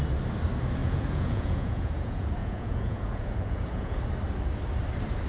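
Steady city street traffic noise: an even low rumble with a fainter hiss above it and no distinct events.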